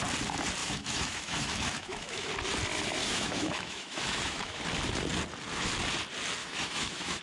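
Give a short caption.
A plastic rubbish sack rustling and crackling as it is tipped out, with a jumble of collected litter (plastic cups, bottles, cardboard) sliding and tumbling into a bin.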